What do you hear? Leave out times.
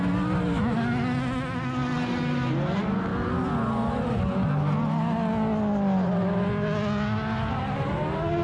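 Several autocross race cars racing together on a dirt track, their engines revving hard and changing gear, so that overlapping engine notes rise and fall again and again.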